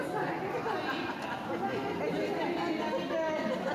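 Chatter of several voices talking over one another, with no clear words.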